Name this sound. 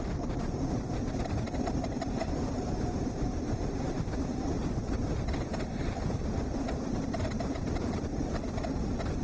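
wind noise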